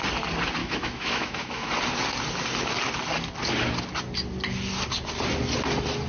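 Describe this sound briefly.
White plastic packing wrap crinkling and rustling in irregular bursts as a carbon-fibre wing endplate is unwrapped by hand.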